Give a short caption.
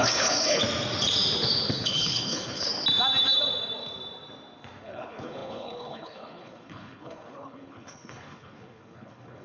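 Basketball game sounds in a large gym hall: a ball bouncing on the hardwood floor, short high squeaks of sneakers, and players' voices calling out.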